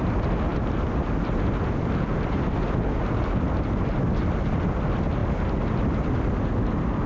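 Steady, loud rumble of wind buffeting the microphone, mixed with the noise of road traffic.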